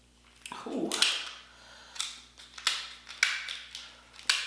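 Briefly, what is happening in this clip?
Close-miked eating of king crab.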